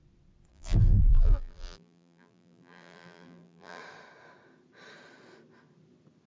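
A young woman gasps loudly about half a second in, then breathes heavily three times, about a second apart, each breath fainter.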